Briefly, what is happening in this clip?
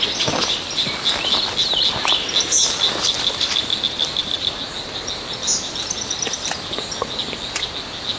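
Wild birds singing.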